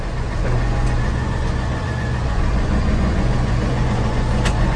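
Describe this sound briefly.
2007 Valtra T190 tractor's diesel engine idling steadily.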